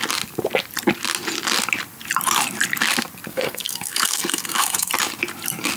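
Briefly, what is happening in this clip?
Close-miked biting and chewing of strawberry tanghulu: the hard candied-sugar shell over fresh strawberries cracks and crunches in dense, irregular sharp strokes.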